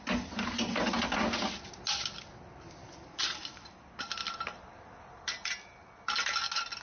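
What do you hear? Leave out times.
Scattered sharp metallic clinks and crackles from a hot, burnt-out microwave oven shell steaming after being doused with water.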